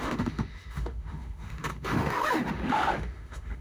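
The zipper of a softball roller bat bag being pulled along its track, with the nylon fabric rustling under the hands and a couple of sharp clicks.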